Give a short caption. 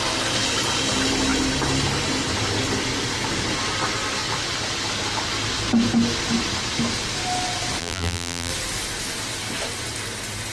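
Rice-flour and date-palm-jaggery batter deep-frying in hot oil: a steady sizzle, loudest as the batter goes into the oil and easing gradually.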